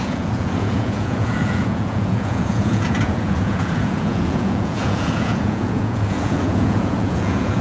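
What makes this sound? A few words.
freight train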